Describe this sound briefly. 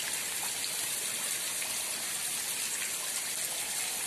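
Steady running, trickling water with a few faint drip-like ticks.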